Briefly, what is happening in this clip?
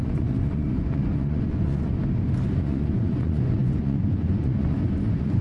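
Cabin noise of a Boeing 787-8 on its takeoff roll, the engines at takeoff power: a steady, deep roar.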